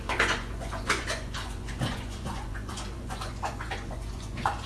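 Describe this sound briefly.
An American Bully dog chewing and crunching chicken bones: irregular crunches and clicks.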